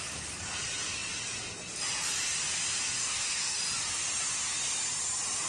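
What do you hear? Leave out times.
Autorack freight cars rolling past on a curve, their steel wheels grinding and squealing against the rail in a loud, steady, high-pitched rush with thin whining tones through it.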